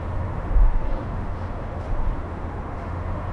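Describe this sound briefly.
Outdoor background with an uneven low rumble and a few faint, short, high bird chirps; the siren itself is not sounding.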